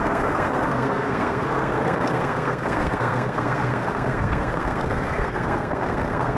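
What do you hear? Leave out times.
Mountain-bike tyres rolling over coarse gravel: a steady crunching rush.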